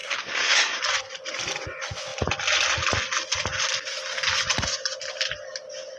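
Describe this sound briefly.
A kitten rustling and scratching about behind plant pots: irregular crackling and crinkling with a few sharp clicks, over a faint steady hum.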